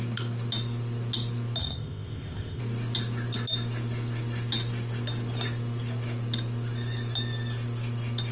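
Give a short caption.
A spoon clinking against a glass bowl and a glass jar as chopped herbs are spooned from one to the other.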